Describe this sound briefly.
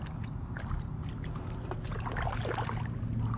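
Hands splashing and sloshing in shallow muddy water, groping for fish in irregular bursts of small splashes and drips.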